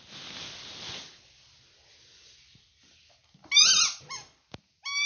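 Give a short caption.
Squeaky rubber toy ball being squeezed.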